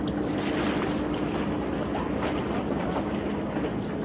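Steady low hum of a distant boat engine over outdoor wind and water noise by the sea.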